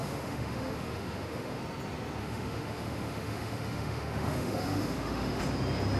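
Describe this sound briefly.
Cummins ISL9 diesel engine and drivetrain of a 2012 Gillig Advantage city bus, heard from inside the cabin while running.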